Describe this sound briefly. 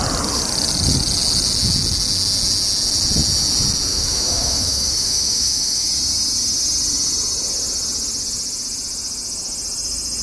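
Large brown cicada (aburazemi, Graptopsaltria nigrofuscata) singing at close range: a loud, steady, high sizzling drone with no pauses.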